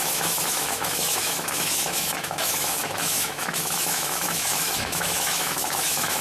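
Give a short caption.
Metal spatula stirring a thick milk-and-jaggery mixture with rice dumplings in a stainless steel kadai, scraping the pan with many small clinks, over a steady low hum.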